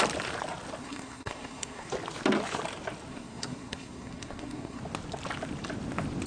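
Large aluminium pot of curry soup bubbling over a wood fire as a metal ladle stirs through it, with scattered small clicks and a sharp knock about two and a half seconds in.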